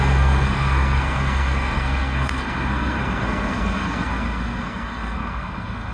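A hickory-shafted, wooden-headed golf club striking a golf ball off the tee: one sharp crack about two seconds in. It sounds over a low drone of road traffic that fades away.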